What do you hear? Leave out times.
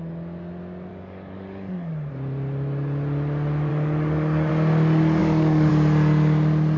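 1965 Fiat Abarth 1000 OT Spider's Abarth-tuned inline-four accelerating as the car drives past.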